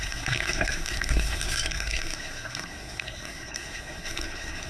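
Rain pattering down, a steady hiss with sharp crackling ticks of drops landing close by, busiest in the first two seconds, over a low rumble.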